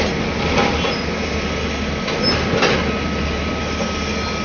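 Heavy diesel excavator engines running steadily as the machines work rock, with a few sharp knocks, about three, of stone or the bucket.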